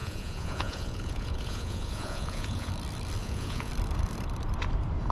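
Spinning reel being cranked to bring in a hooked fish, its gears whirring with faint ticks, over low wind rumble on the microphone.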